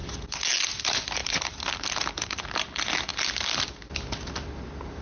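Clear plastic card-pack bag crinkling as it is handled and opened, a quick run of crackles from about half a second in that stops at about four seconds.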